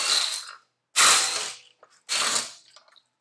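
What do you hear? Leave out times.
Impact wrench loosening a Porsche 997 Turbo's wheel bolts in three bursts.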